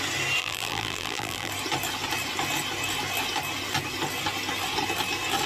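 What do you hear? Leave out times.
Electric mixer running in a bowl of butter, icing sugar and cream, whisking them into a white chocolate filling, with scattered clicks.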